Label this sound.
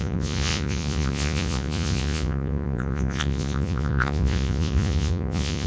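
cat eating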